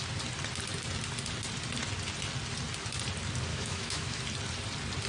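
Felt-tip marker writing on paper: a soft scratching with scattered light ticks of the tip as letters are drawn, over a low steady hum.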